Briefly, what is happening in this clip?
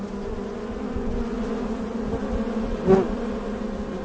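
Honeybees buzzing in a dense cluster at a wooden hive's entrance, a steady hum of many wings.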